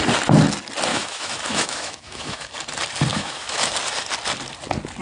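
Thin plastic bag crinkling as a bagged part is handled, with one sharp knock about half a second in.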